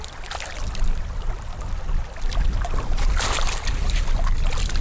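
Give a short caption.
Wind buffeting the microphone in a steady low rumble, over stream water splashing as a landing net is drawn through the shallows and feet step along the bank.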